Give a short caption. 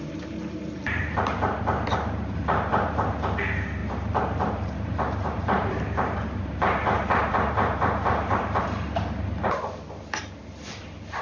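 Kitchen prep sounds: a knife slicing raw meat on a wooden cutting board, a run of sharp separate clicks, and rapid knocking.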